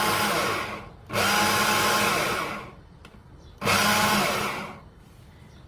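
Braun hand blender's motor driving its chopper attachment through strawberries and powdered sugar, run in short pulses. It runs, stops about half a second in, runs again for about a second, pauses, then gives a third short burst about three and a half seconds in. Each time the button is let go, the whine falls in pitch as the motor winds down.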